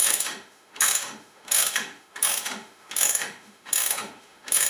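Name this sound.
ratchet wrench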